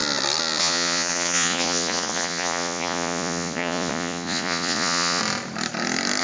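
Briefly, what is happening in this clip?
Two drag-racing motorcycles' engines revving hard, their pitch repeatedly climbing and dropping as they rev and shift.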